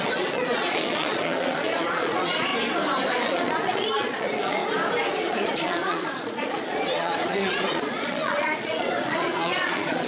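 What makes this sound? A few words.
crowd chatter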